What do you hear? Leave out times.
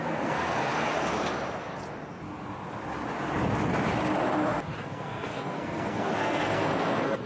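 Road traffic passing close by.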